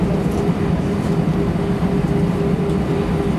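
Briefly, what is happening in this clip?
Steady cabin noise inside an Airbus A320-232 taxiing after landing: its IAE V2500 engines run at idle over the hiss of the cabin air, a continuous hum with one held tone above it.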